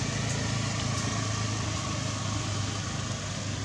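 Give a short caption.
A steady low hum with an even hiss over it, unchanging throughout, with no distinct calls or knocks.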